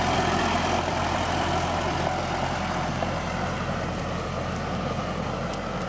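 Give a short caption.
LS XR4040 compact diesel tractor running steadily as it drives past and on away over gravel.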